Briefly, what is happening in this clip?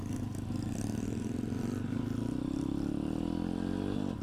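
Kayo pit bike's YX 140cc single-cylinder four-stroke engine running under way.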